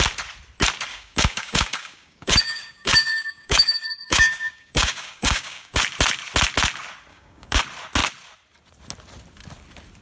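AR-style semi-automatic rifle firing a rapid string of single shots, about two a second, with a pause near the end. Steel targets ring after hits in the middle of the string.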